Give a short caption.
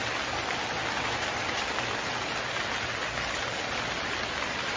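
A steady, even rain-like hiss with no tones or rhythm, holding at one level throughout.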